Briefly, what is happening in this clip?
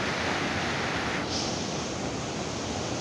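Waterfall and rocky mountain torrent rushing: a steady, dense noise of falling water.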